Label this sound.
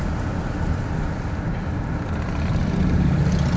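car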